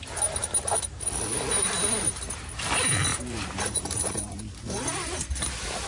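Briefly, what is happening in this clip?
Tent nylon and sleeping bag rustling and scraping as a person moves about inside a small tent.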